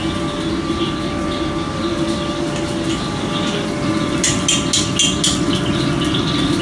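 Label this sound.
wok burner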